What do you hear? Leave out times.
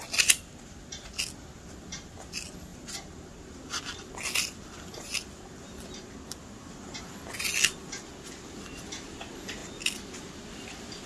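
Scissors snipping through the wound yarn loops of a pom-pom: a dozen or so short, sharp cuts at irregular intervals, some in quick pairs. The yarn bundle is wound tight.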